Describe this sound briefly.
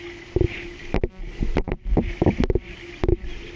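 Underwater sound in a swimming pool.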